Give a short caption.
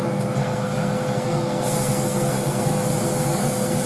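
Airbrush hissing as it mists thinned matt varnish onto a model locomotive body in very light passes.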